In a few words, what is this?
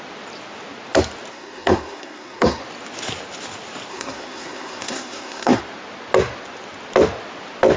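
tomahawk chopping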